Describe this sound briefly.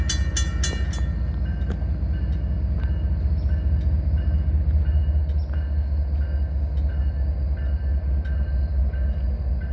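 Railroad grade-crossing warning bell ringing rapidly and steadily over the deep, steady rumble of a diesel locomotive approaching inside a long tunnel.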